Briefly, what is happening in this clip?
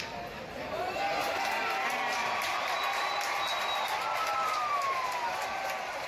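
Baseball stadium crowd cheering and shouting at a ball put in play.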